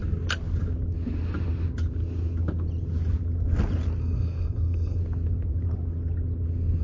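Steady low rumble of wind and water around a fishing kayak on open sea, with a sharp click about half a second in and a fainter one about three and a half seconds in.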